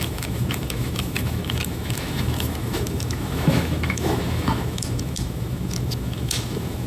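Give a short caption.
Scattered small sharp clicks and taps of a screwdriver driving screws into a plastic rope-lanyard device's sheaves, irregular and spaced out, with rope and plastic being handled in between.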